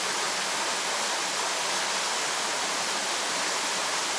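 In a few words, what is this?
stream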